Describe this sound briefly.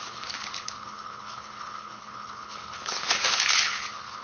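Plastic shrink wrap around a three-pack of ramen cups crinkling in about six short bursts as the pack is handled and turned over, over a steady faint hum.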